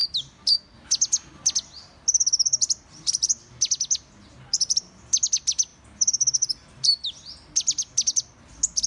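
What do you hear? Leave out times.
Van Hasselt's sunbird calling.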